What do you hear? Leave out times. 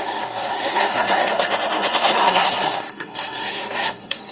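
Plastic toy dump truck pushed by hand across a hard floor, its plastic wheels and body rolling and scraping.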